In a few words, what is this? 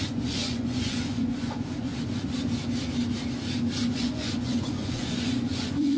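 whiteboard eraser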